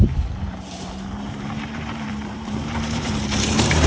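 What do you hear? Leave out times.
Maruti Alto's small three-cylinder petrol engine revving up and down under load as the car is driven up a loose gravel track where the tyres struggle for grip.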